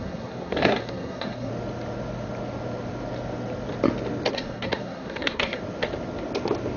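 Computer keyboard keys clicking as a search term is typed: one louder clack about half a second in, then short irregular runs of keystrokes in the second half, over a steady low hum.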